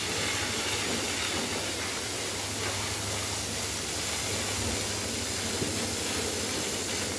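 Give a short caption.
A hose jet of water spraying over cattle, a steady hiss of spray hitting and running off the animals.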